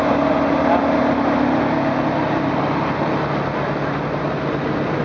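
Several Ferrari V8 engines idling together at close range, a steady even note that holds without revving.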